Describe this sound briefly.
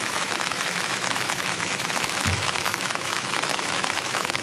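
Steady rain falling, a dense even patter of drops.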